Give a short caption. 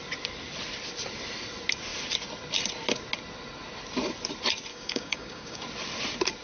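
Metal hand tools clicking and clinking, with some light scraping: a scattered run of sharp single clicks.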